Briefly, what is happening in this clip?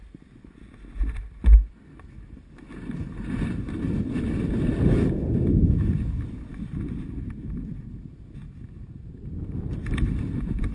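Wind rumbling on the camera microphone during a fast ski descent through trees.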